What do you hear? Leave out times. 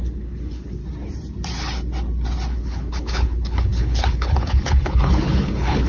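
Heavy cardstock pages of a handmade scrapbook album being turned and handled.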